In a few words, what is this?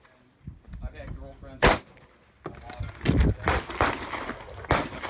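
pistol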